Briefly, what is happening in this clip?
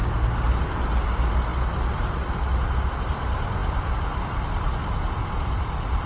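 Steady low rumble of a vehicle engine running.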